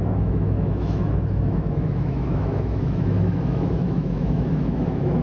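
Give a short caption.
Several helicopters flying low overhead: a loud, steady low drone of rotors and turbine engines with a fast pulsing beat.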